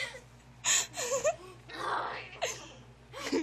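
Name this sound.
laughter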